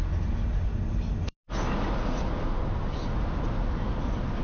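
Road and engine noise inside a moving car's cabin, a steady low rumble, broken by a moment of silence about one and a half seconds in.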